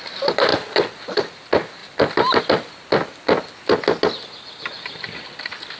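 A hand slapping and tapping a hard painted concrete surface: about a dozen sharp, uneven taps over some four seconds, stopping about four seconds in.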